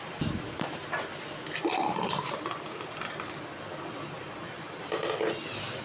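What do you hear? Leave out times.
A handful of faint, separate knocks and clinks of glassware: drinking glasses and a glass blender jar being handled and set down on a countertop while thick milkshake is poured.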